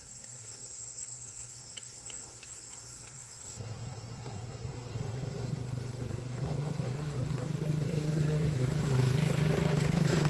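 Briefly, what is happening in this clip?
Steady, high-pitched insect chorus.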